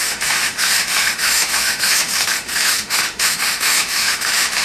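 Hand-twisted pepper mill grinding black peppercorns: a steady run of short rasping grinds, about three a second.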